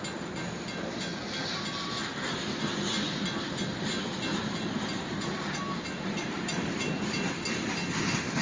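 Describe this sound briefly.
Diesel locomotive horn sounding at the crossing.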